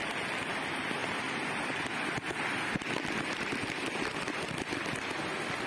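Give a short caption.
Waterfall and monsoon-swollen stream rushing over rocks close by: a steady, loud hiss of water full of fine crackling splashes.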